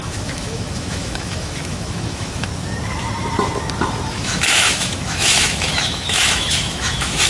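Footsteps crunching on dry leaves and grass, a slow walking pace of about one step a second, starting about four and a half seconds in; the first step is the loudest.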